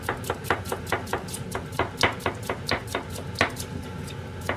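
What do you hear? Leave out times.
Kitchen knife slicing a cucumber on a plastic cutting board.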